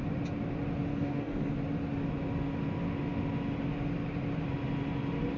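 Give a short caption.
Loader tractor engine running steadily from inside the cab, with a constant droning hum, as the tractor drives forward pushing snow with its front bucket.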